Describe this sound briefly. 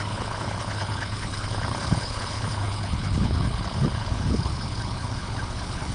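Car driving along a street, heard from inside with the window open: steady road rumble mixed with wind buffeting the phone's microphone.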